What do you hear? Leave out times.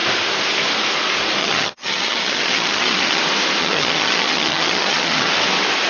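Water falling and splashing down the walls of a cave shaft.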